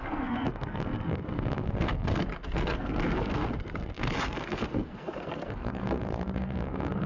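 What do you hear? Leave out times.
Car crash heard from inside the car.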